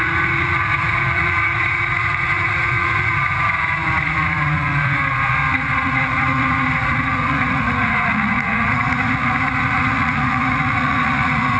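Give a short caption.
Sport motorcycle engine running hard on a racetrack lap, its pitch slowly rising and falling through the corners.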